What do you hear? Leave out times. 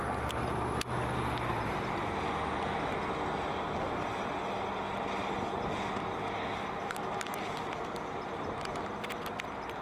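Caterpillar D8R bulldozer's six-cylinder diesel engine working hard as the machine climbs and pushes on a salt pile, its pitch rising and falling with the load. Scattered sharp clanks come from the steel tracks.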